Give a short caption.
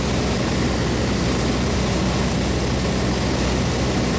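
Cessna 152's Lycoming O-235 four-cylinder engine and propeller running steadily, heard from inside the cabin as a constant low hum with a broad rush of noise.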